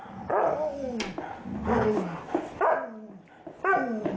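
Puppies play-fighting, giving about five short barks a second or so apart, each falling in pitch.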